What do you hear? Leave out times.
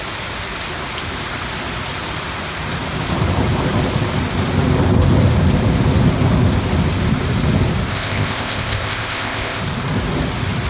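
Thunderstorm: a steady hiss of heavy rain falling, with two long, low rolls of thunder.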